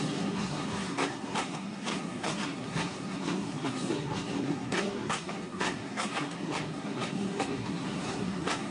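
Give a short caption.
Freight train hopper cars rolling past close by: a steady rumble of steel wheels on rail, with irregular clicks as the wheels cross rail joints.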